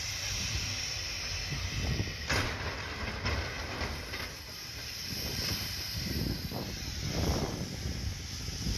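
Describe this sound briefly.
Wind buffeting the microphone in a snowstorm, over the rumble of heavy vehicles sliding and crashing in a highway pileup.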